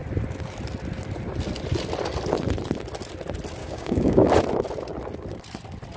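Wind buffeting the phone's microphone, a gusty rumble, with handling and rustling noise that swells loudest about four seconds in.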